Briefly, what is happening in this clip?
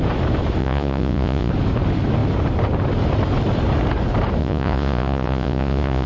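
Heavy wind rush buffeting the microphone on a moving motorcycle, with the 2019 Indian Springfield Dark Horse's V-twin engine running steadily underneath.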